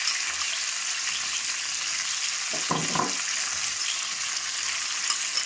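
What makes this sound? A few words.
frying vegetables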